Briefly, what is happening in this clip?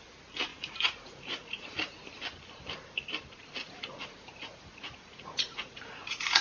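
Close-up mouth sounds of chewing and biting into a piece of green pepper: a run of faint crisp crunches and wet clicks.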